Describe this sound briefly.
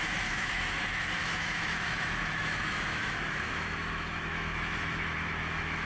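CFMOTO CForce 500S ATV's single-cylinder engine running steadily.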